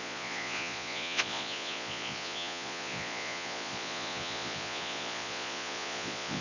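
Steady outdoor hiss with rustling leaves, faint high bird chirps, and one sharp click about a second in.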